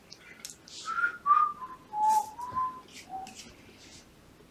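A person whistling a short tune of about six clear notes, mostly stepping down in pitch, with soft rustling and hissy noises around it.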